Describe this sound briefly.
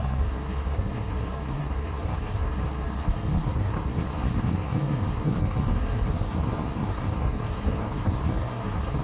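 Crane engine idling steadily.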